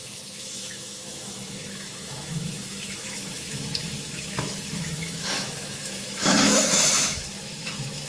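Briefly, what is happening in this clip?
Tap water running steadily into a sink, with three loud, short blasts over it.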